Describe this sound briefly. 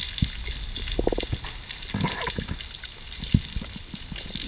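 Underwater ambience picked up by a camera in its housing: a steady crackling hiss with scattered sharp clicks and knocks.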